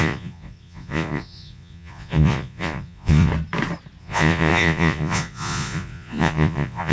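Large kitchen knife cutting through a raw cabbage head on a plastic cutting board: crisp crunching and cracking of the leaves in spells, with two sharp knocks about two and three seconds in.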